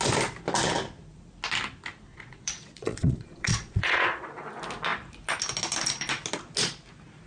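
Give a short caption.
A homemade chain-reaction machine running: balls rolling and dropping onto wooden and plastic track, wooden blocks and dominoes toppling, heard as a long series of separate clicks, knocks and clatters.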